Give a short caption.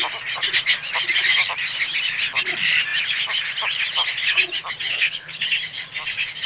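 Dense chorus of a mixed flock of wetland birds calling: many short, harsh croaking calls, with high whistled calls that rise and fall, often in quick pairs.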